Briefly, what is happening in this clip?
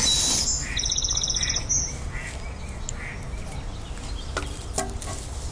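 Outdoor ambience: a steady low wind rumble on the microphone.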